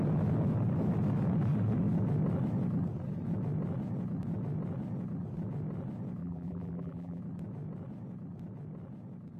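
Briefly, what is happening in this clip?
Loud, deep rumble of a huge explosion.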